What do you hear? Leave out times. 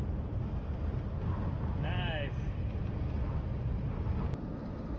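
Car driving on an open road, heard from inside the cabin.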